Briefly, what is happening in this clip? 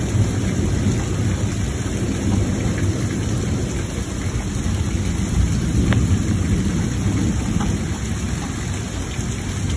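Thunder.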